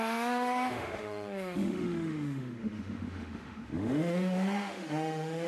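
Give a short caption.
Small four-cylinder rally cars, Peugeot 106s and a Renault Clio, taking a hairpin one after another. Each engine revs hard as the car accelerates away from the turn, its pitch climbing and dropping again with every gearshift.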